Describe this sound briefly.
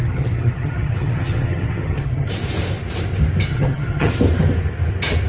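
Hands setting tomato pieces onto a slice of bread on a ceramic plate, with a few soft knocks and clicks.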